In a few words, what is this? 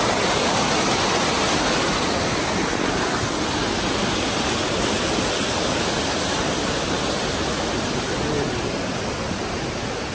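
creek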